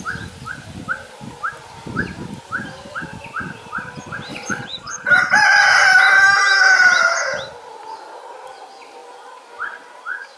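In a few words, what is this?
whistling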